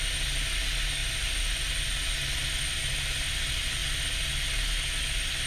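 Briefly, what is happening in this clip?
Helicopter in flight heard from inside the cabin with the door open.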